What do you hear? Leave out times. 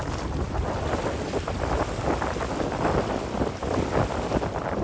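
Wind buffeting the microphone, with small waves lapping on a sandy shore underneath.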